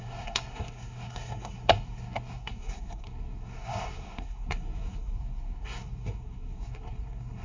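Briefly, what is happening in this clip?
Plastic snap-fit clips of a laptop's bottom cover clicking and snapping as the case is pried apart at the seam: scattered sharp clicks with small scrapes between them, over a steady low hum.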